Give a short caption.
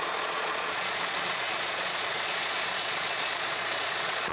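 Steady, dense mechanical noise like heavy machinery or a large vehicle engine running.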